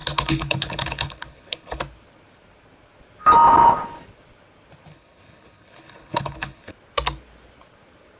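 Computer keyboard typing in a quick run for about two seconds. About three and a half seconds in comes a short Windows alert chime, the sound of an error message box popping up because the typed column caption contains a space. A few more scattered keystrokes and clicks follow as the caption is retyped.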